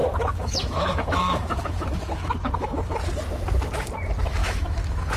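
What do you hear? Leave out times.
Chickens clucking and calling.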